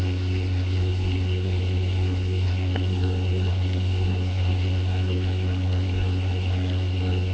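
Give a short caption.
A steady low machine hum, like a motor idling, that holds unchanged throughout.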